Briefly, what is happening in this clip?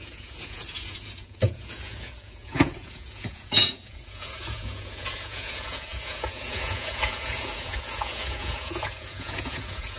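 Plastic-gloved hands rubbing raw chicken with lemon halves and a metal spoon in a glass bowl: a steady wet rubbing and rustling of the gloves.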